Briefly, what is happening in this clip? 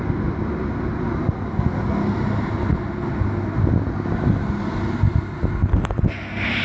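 V/Line VLocity diesel multiple unit accelerating away from the platform and passing close by, its diesel engines running under load.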